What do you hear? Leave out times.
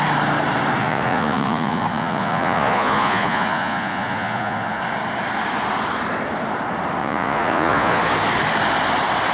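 Road traffic: several cars pass close by one after another, each swelling up and dying away over the steady hiss of the roadway.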